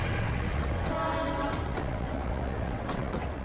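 Miniature railway diesel locomotive's engine running steadily as it hauls passenger coaches past, with a short horn toot about half a second in. The engine sound fades away near the end.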